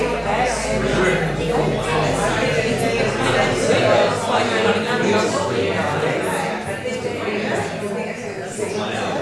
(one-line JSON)
{"title": "neoscenes: barbecue at Don and Anas place", "date": "2010-12-04 21:15:00", "latitude": "-39.92", "longitude": "175.06", "altitude": "41", "timezone": "Pacific/Auckland"}